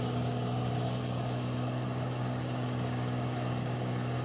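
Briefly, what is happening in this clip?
Combine harvester's diesel engine running steadily under load while it cuts rice, a constant low hum that grows a little quieter as the machine moves away.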